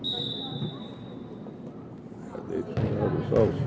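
Referee's whistle in a gym: one long blast a moment in, marking the end of a volleyball rally. Near the end, thuds and shouting voices ring in the hall.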